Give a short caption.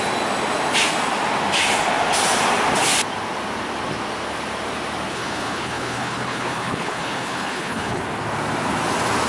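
Street traffic with an electric trolleybus coming up the road and passing.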